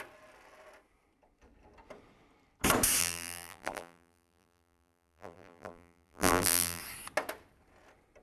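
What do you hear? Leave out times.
Pneumatic blind-rivet gun pulling aluminium pulled rivets through a wing rib and angle bracket.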